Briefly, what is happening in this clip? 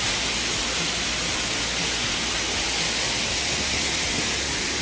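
Phurlijharan waterfall in heavy, muddy flow: a steady, loud rush of falling water.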